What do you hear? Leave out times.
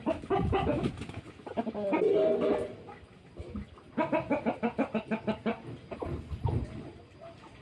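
Chickens clucking close by in quick runs of calls.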